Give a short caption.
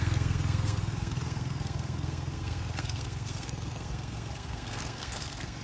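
A motor vehicle passing.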